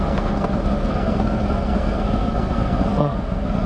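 Honda sport motorcycle engine running at a steady, low road speed, heard from the rider's seat with wind rumbling on the microphone.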